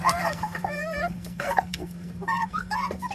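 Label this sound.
puppy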